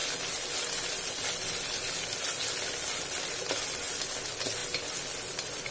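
Chopped onions and ginger-garlic paste sizzling steadily in hot mustard oil in a pressure cooker, stirred with a wooden spatula that scrapes and taps the pan bottom now and then.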